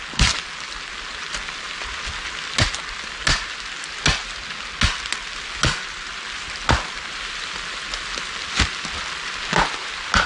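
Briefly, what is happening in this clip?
Axe strikes on wood.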